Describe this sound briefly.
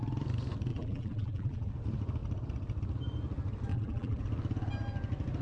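Wind buffeting the microphone while riding a bicycle on a road.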